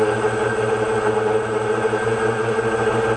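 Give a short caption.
DJI Phantom quadcopter's electric motors and propellers running with a steady whir as it flies.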